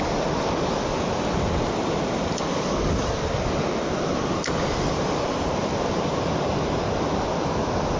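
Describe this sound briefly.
Steady rush of creek water flowing, even and unbroken.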